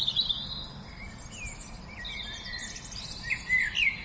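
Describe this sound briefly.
Several songbirds singing and chirping in short, quick phrases, one after another with brief gaps, over a faint low background hum.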